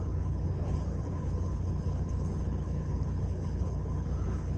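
A steady low mechanical hum or drone with a thin high tone above it, unchanging throughout.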